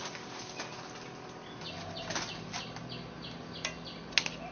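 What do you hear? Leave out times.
Scattered sharp clicks and light knocks of kitchen handling.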